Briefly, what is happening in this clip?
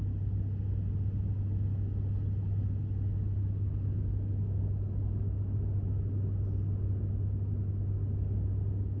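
Loud, steady drone of an airliner's engines heard inside the passenger cabin.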